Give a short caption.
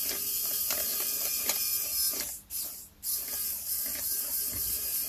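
N20 micro gear motor (200 rpm gearmotor) running on a 2S 7.4-volt battery, spinning a scale axle and wheel.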